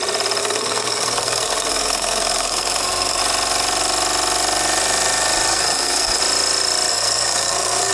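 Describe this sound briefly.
Bowman-Bryant BM valveless marine steam engine running fast under steam, a steady rapid mechanical beat with steam hiss.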